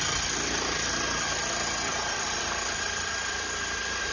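Electric jackhammer running steadily as it chisels into the dirt: a dense, rapid hammering noise with a steady high whine on top.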